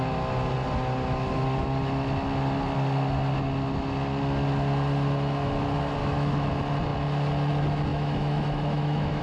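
Outboard motor on a small aluminium boat running steadily at speed, with a constant droning hum, along with the rush of water and spray along the hull.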